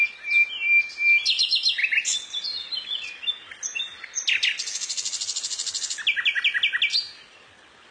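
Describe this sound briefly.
Common nightingale singing: a string of varied phrases, many built of fast repeated notes, separated by short pauses.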